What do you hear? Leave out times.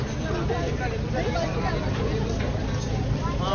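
Vintage car engine running at idle close by, under the steady chatter of a crowd.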